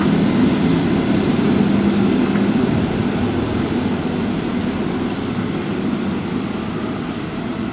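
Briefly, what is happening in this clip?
Keihan 2400 series electric train standing at a station, its equipment humming steadily.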